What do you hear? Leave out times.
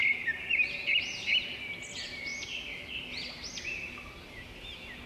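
Pack of African wild dogs twittering over a carcass.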